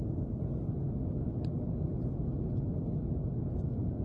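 Airliner cabin noise in flight: a loud, steady low roar with no change. A faint click comes about one and a half seconds in.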